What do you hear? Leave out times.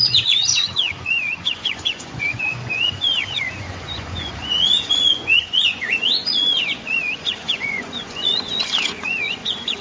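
Oriental magpie-robin (kacer) singing: a rapid, varied run of loud whistles, chirps and pitch glides with only brief pauses.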